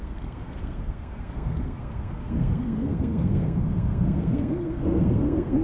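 Wind buffeting the microphone of a camera on a moving bicycle, a steady low rumble. About two and a half seconds in, a wavering pitched sound rises over it and grows louder toward the end.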